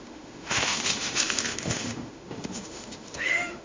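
Plastic bubble wrap crinkling and crackling in a loud flurry for about a second and a half as a cat pounces and paws in it, with a short high-pitched squeak near the end.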